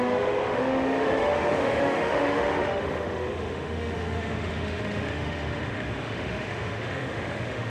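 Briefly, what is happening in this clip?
Truck engine running hard under full load while pulling the weight sled.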